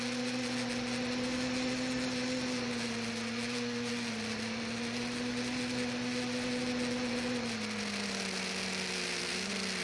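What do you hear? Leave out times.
Electric motors and propellers of a small R/C multicopter buzzing loudly, heard through its onboard camera over a rush of air noise.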